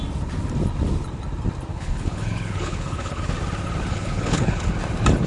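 A vehicle's engine running steadily as it drives off, a low rumble.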